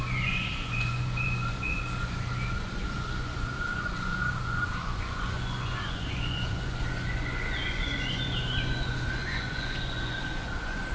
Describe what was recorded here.
Bird sounds, Morning road in the mountains